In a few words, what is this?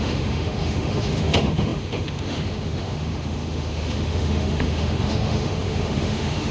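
engine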